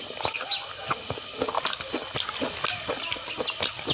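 Close-up mouth sounds of someone chewing a mouthful of cooked leafy greens, with irregular wet clicks and smacks.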